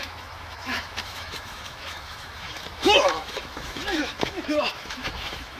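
Short vocal shouts and grunts from people play-fighting, several brief cries in a row, the loudest about two and a half seconds in.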